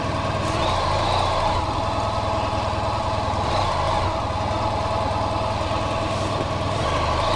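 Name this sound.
motorcycle engine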